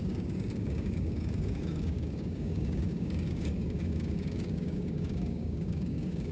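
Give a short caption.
Airliner cabin noise after landing: a steady low rumble from the engines and the aircraft rolling on the ground, getting somewhat louder.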